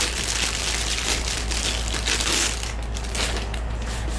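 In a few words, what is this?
plastic packaging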